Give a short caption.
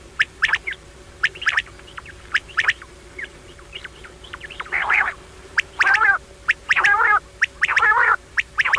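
Quail (batair) calling over and over in short, sharp calls with a wavering pitch, coming thick and uneven, as on a quail lure recording played to draw birds in. A faint steady hum lies underneath.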